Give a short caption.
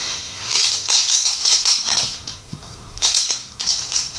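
A stickerless plastic 3x3 Rubik's cube being turned quickly by hand: runs of rapid clicking and clacking as the layers snap round, with short pauses between the runs.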